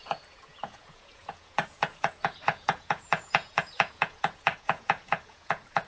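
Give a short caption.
Chef's knife chopping garlic cloves.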